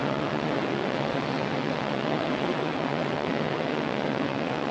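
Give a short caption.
Steady background din of a busy car show: a dense wash of indistinct crowd voices over a low hum.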